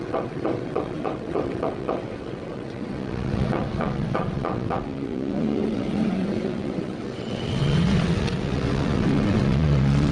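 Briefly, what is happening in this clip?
Café work sounds at an espresso bar.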